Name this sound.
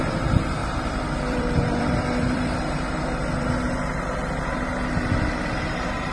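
excavator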